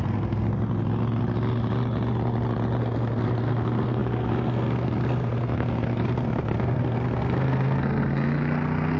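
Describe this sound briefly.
Drag boat's engine running at low speed on the water.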